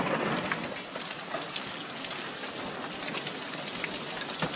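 Heavy rain falling and hitting hard surfaces: a steady hiss with the patter of many individual drops.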